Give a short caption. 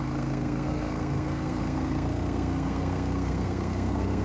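Motorcycle engine of a France Rider dirt-bike-style bike running under throttle while riding uphill, heard close up from the handlebars.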